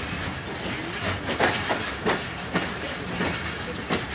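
Train running through a station yard, heard from on board: a steady rumble of the wheels with several sharp, irregularly spaced clacks as they pass over rail joints and points.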